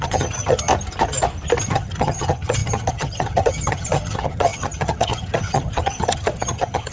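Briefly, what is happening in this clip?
Hooves of a pair of carriage horses clip-clopping at a steady walk on a paved trail, a continuous rhythm of sharp hoof strikes.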